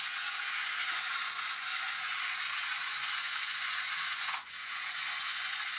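Battery-powered toy locomotive's small electric motor and plastic gear train whirring steadily, its wheels spinning freely off the ground. The whir cuts out briefly twice, a little before four and a half seconds in and again near the end, with a click on the second, as the forward/reverse switch is flicked.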